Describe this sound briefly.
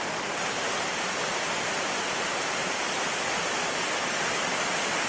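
Waterfall: a narrow single fall of water dropping over a rock ledge into a rocky stream, rushing steadily and evenly.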